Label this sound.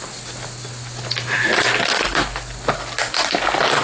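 plastic pouch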